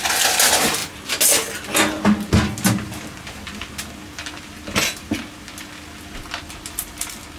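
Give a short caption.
A utensil clinking and scraping against a pan and dish as flaked smoked haddock is added to a pan of spiced rice.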